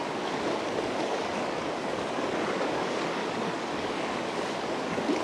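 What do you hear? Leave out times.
Mountain stream flowing over rocks.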